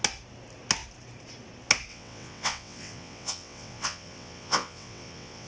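Butcher's knife chopping into a cow's head on a wooden block: about eight sharp, short strikes, roughly one every two-thirds of a second.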